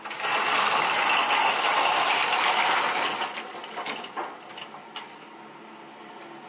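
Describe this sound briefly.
An excavator's grab tearing apart a timber shed roofed with corrugated sheets.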